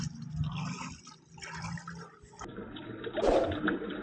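Water splashing and churning as a plastic-bottle toy boat's paddle wheels beat the surface, with one sharp, loud splash a little past the middle.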